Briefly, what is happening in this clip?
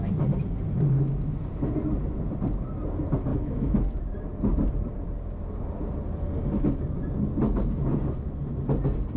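Interior running noise of a JR Kyushu 813 series electric train.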